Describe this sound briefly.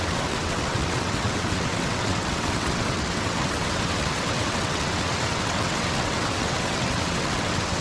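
Mountain creek cascading over rock ledges close by: a steady, unbroken rush of whitewater.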